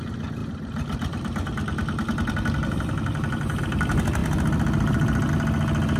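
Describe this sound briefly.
Kubota two-wheel walking tractor's single-cylinder diesel engine chugging steadily while it hauls a loaded rice trailer through mud.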